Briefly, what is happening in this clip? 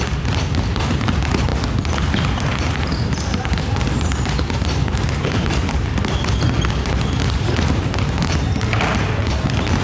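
Several basketballs being dribbled at once on a wooden gym floor: a dense, irregular run of overlapping bounces that goes on without a break.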